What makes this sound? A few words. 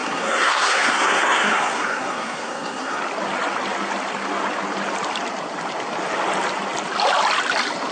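water waves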